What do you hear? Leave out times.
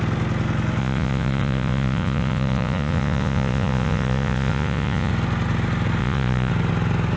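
Horizontal single-cylinder Yanmar diesel engine of a hand tractor running steadily while it drives the rotary tiller through paddy mud.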